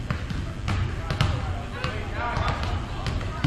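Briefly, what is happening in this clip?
Several basketballs bouncing on a hardwood gym floor, irregular thumps overlapping throughout, with indistinct voices of players in the background.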